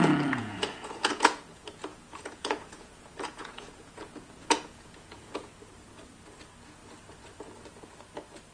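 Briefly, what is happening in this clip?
Scattered sharp plastic clicks and snaps as the air filter cover and housing of a small gas leaf blower are handled and pressed into place.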